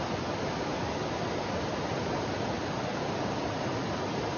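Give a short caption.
Waterfall: a steady, unchanging rush of falling water, fullest in the low and middle range, with no separate splashes or changes.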